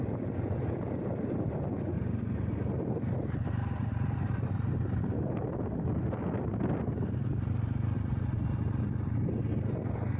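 Motorbike running at road speed, a steady low engine hum under heavy wind rush on the phone microphone.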